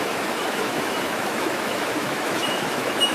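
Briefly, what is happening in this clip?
Creek water rushing steadily over rocks in shallow rapids, with the short, high, repeated 'tink' notes of bell miners (bellbirds) ringing throughout.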